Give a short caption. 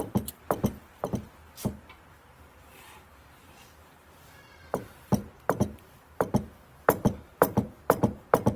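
A fork pressing a pastry lid down around the rim of a ceramic casserole dish.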